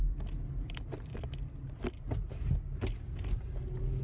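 Steady low rumble of a moving car heard inside its cabin, with scattered sharp clicks and knocks.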